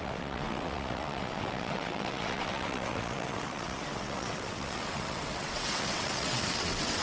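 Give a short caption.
Sea surf washing onto a shore, with wind buffeting the microphone.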